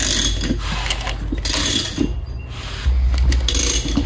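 Freshly assembled BMW M50 short block being turned over by hand, the crank rotating the new Wiseco pistons up and down their bores. The mechanical clicking and rubbing comes in irregular bursts as it is turned.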